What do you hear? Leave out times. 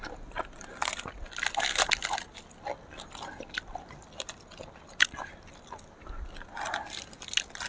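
Crunching and chewing of raw vegetables close to the microphone: irregular crisp bites and crackles.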